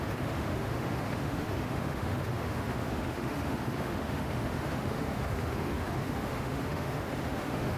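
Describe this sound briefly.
Heavy rain and muddy floodwater rushing down a road, a loud, even rush of water.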